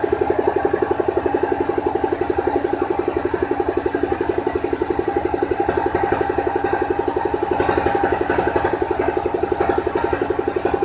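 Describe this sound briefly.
The engine of a mobile circular-saw rig runs steadily with a fast, even pulse while the saw blade rips lengthwise through a log with a hissing rasp. The cutting noise comes and goes.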